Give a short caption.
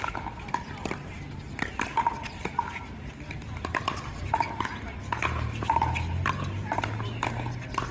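Pickleball paddles striking the hard plastic ball back and forth in a long rally.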